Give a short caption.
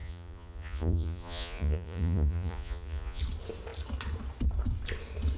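Close-up eating sounds.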